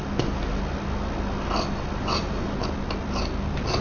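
Large steel dressmaking shears snipping through cotton fabric in a run of short, irregular cuts, the blades clicking as they close. The shears are worn and dull, their blades slipping on the cloth.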